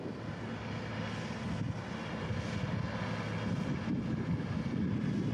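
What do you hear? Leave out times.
A Kubota M7171 tractor's four-cylinder diesel engine runs steadily under load, pulling a combination seed drill with a power harrow working the soil. It is a continuous drone.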